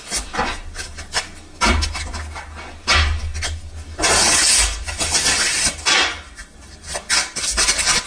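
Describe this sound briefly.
A deck of angel-number cards being shuffled by hand: cards rubbing and slapping together in many short strokes.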